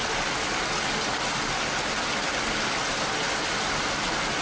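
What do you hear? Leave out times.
Steady rain falling: an even, unbroken hiss of many drops, with no single drops or gusts standing out.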